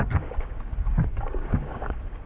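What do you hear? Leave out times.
Elk wading in shallow pond water right next to a trail camera's microphone.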